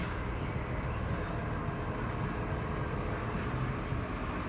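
Muni bus standing at a stop: a steady low engine and traffic rumble, with a faint high whine rising about two seconds in.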